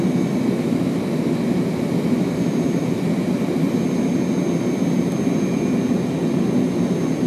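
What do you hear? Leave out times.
Steady flight-deck noise of the Fokker 100 on approach: airflow and its two rear-mounted Rolls-Royce Tay turbofans.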